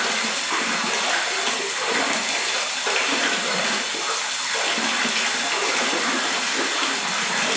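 Steady stream of water pouring from a stone spout into a full stone bathtub, splashing where it lands on a child's feet and on the bathwater.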